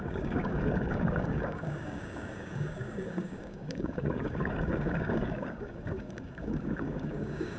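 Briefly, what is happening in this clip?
Scuba regulator breathing heard underwater.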